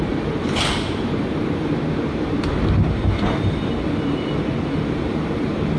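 Bombardier R142 subway car at a station stop as it closes up and starts to pull out: a short burst of air hiss about half a second in and a few dull thuds around three seconds in, over the car's steady running hum.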